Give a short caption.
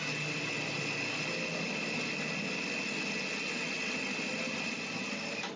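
An electric power tool running with a steady high whine.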